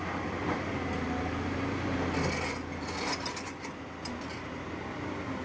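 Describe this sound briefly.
Tata Hitachi EX200LC tracked excavator's diesel engine running steadily.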